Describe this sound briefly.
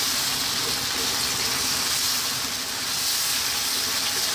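Fried fish pieces and vegetables in oyster and soy sauce sizzling in a wok on high heat: a steady, even sizzle that doesn't change.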